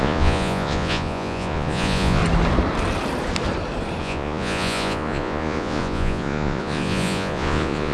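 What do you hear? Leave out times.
A shallow stream running over stones.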